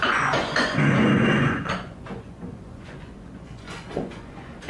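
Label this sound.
dishes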